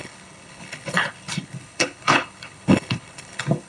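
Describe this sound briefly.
Knife cutting a lemon on a wooden cutting board: scattered sharp knocks and taps of the blade and kitchen utensils on the board.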